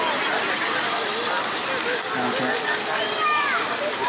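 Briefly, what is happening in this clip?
Overlapping chatter of many distant voices.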